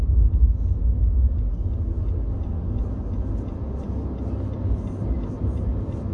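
Low rumble of a car's engine and tyres heard from inside the cabin, dying down as the car slows to a stop. A single sharp click comes just after the start.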